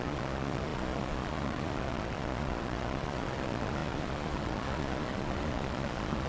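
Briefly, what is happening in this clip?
Waterfall: a loud, steady rush of falling water that does not let up.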